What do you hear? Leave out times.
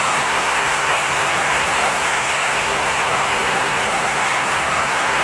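Torrential rain driven by strong wind in a coastal storm: a loud, steady rushing hiss.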